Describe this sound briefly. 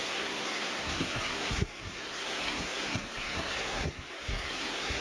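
Shallow, fast mountain creek rushing over stones, a steady loud rush of water, with gusts of wind rumbling on the microphone.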